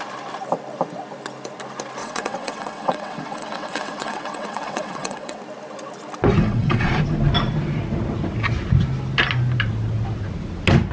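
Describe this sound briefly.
Close-up kitchen handling sounds: salad greens lifted out of a plastic salad-spinner basket and set on a ceramic plate with cherry tomatoes and grapes. The greens rustle among many light taps and knocks of plastic and dishware.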